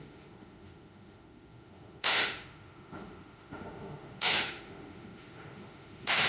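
Three 10 m air pistol shots, each a sharp pop with a short ring, a little over two seconds apart.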